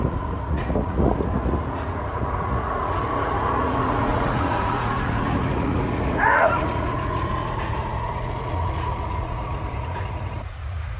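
An engine running steadily at idle, with a steady whine over it and a short wavering squeal about six and a half seconds in.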